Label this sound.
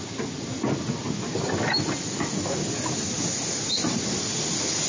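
steam locomotive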